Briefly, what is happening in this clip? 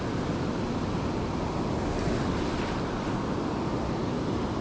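Pacific surf breaking close by and washing up the beach.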